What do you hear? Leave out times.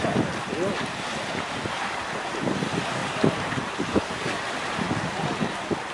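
Wind buffeting the microphone over low, indistinct talk from a group of people standing close together.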